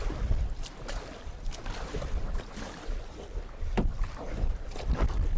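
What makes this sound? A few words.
canoe paddle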